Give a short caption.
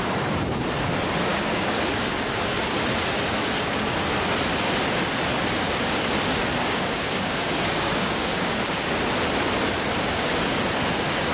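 Whitewater rapids of the Merced River rushing over boulders, a loud, steady wash of water noise that does not change.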